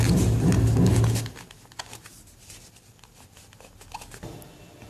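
Plastic nail tips on a practice wheel being wiped with a lint-free wipe to degrease them: short scratchy rubbing and clicks over a steady low hum. About one and a half seconds in, the hum and rubbing stop, leaving near quiet with a few faint ticks.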